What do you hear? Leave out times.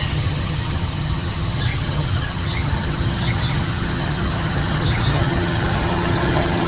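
Evening chorus of crickets and other insects, a steady high-pitched trill.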